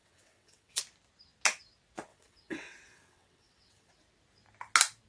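Plastic screw cap of a Gatorade G2 bottle being twisted open: a series of sharp plastic clicks as the cap turns and the tamper seal breaks, one followed by a short hiss, then a louder double click near the end.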